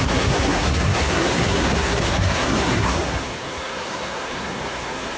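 Whitewater rushing over boulders below a waterfall, a loud steady noise with gusts of wind buffeting the microphone. About three and a half seconds in it drops to a quieter, even hiss of more distant falling water.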